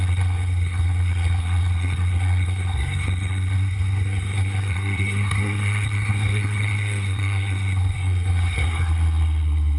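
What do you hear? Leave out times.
Motorcycle engine heard from an onboard camera.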